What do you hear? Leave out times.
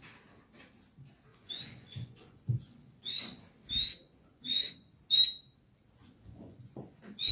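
Portuguese harlequin canary chicks cheeping to beg for food during hand feeding.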